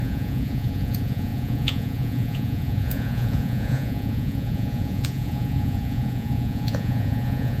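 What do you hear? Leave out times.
Scissors snipping open a leathery ball python egg: a few faint, irregularly spaced clicks over a steady low room hum.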